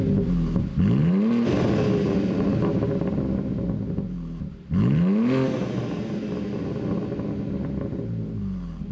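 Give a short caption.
BMW M4 Competition's S58 twin-turbo straight-six revved repeatedly through an Akrapovic Evolution titanium exhaust.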